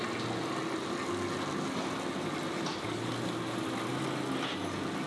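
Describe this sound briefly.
Tractor pulling a potato windrower through a field, its engine and digging machinery running together as one steady mechanical noise.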